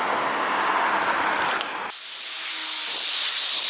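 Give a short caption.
Steady rush of wind over the microphone while cycling along an asphalt bike path.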